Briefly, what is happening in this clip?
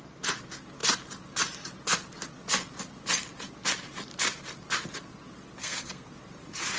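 Slime being poked, pressed and stretched by hand.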